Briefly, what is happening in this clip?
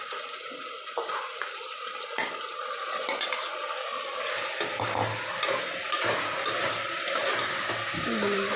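Raw mutton pieces sizzling in hot oil in a pressure cooker while a spatula stirs them, scraping and knocking against the pot.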